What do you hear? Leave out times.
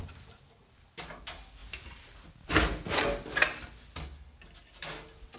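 Handling noise of a heavy Hammarlund SP-600 receiver: irregular knocks, clicks and rubbing of its metal cabinet as it is tipped and set down on a rubber mat, and its chassis slid forward out of the steel case.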